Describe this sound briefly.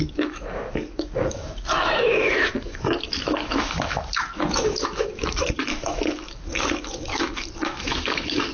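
Close-miked eating sounds.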